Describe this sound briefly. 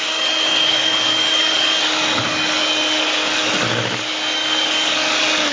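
Electric hand mixer whipping eggs and sugar in a stainless steel bowl: a steady motor whine that switches on abruptly.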